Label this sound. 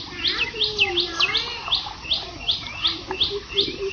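bird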